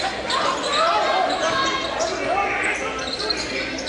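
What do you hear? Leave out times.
Live basketball game sound in a gymnasium: many voices from the crowd and players overlapping throughout, with a basketball bouncing on the hardwood court and short sharp knocks.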